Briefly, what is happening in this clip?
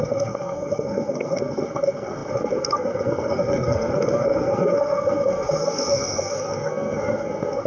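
Underwater ambience of a scuba dive.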